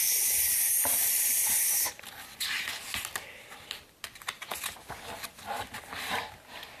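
A person's mouth-made "ssssss" hiss, held for about two seconds, imitating a spray can's hiss. It is followed by the rustle and small clicks of a book's paper page being handled and turned.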